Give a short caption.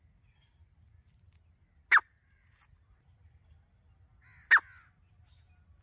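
Female grey francolin calling from close by.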